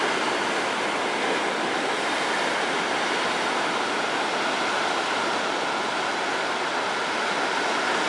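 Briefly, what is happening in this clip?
Rough sea surf breaking in a spring storm, mixed with strong wind on the microphone: a steady rushing noise.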